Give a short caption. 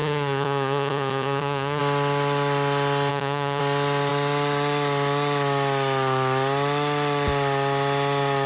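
Homelite Super XL Auto two-stroke chainsaw, mildly ported and fitted with a bow bar, running at full throttle while cutting through a log.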